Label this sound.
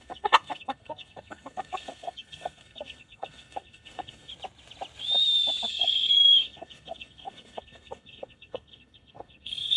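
chicken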